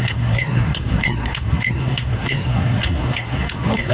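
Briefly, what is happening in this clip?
Thick-cased Zippo Armor lighter's hinged lid flicked open and snapped shut over and over: sharp metallic clicks, many with a short bright ring.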